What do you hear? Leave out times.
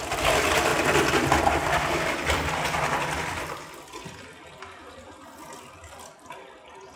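Tap water running into a foil tray of aggregate in a steel sink while a hand stirs the gravel, rinsing out the sodium sulfate solution.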